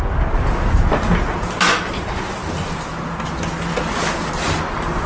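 Hydraulic elevator car: a single sharp clunk about two seconds in, then a faint steady low hum.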